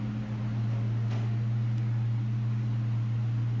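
1999 Ford Mustang GT's 4.6-litre V8 idling with a steady low hum, running smoothly on fresh spark plugs and wires after coming in running rough.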